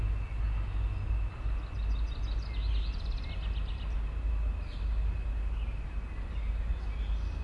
cologne, stadtgarten, unter zwei hainbuchen
unter zwei hainbuchen obere, mittlere wiese - stereofeldaufnahmen im juni 08 - nachmittags
project: klang raum garten/ sound in public spaces - in & outdoor nearfield recordings